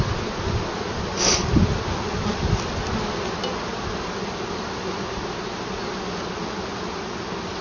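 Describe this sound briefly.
Many honey bees buzzing in a steady hum as they move from the installed packages into a new hive.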